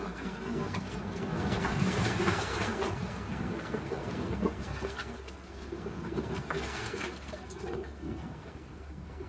Marotta PU, Italia - dentro gli scogli
ho infilato il mio Zoom H2N dentro le cavità degli scogli, tenendolo con una mano, settato su MS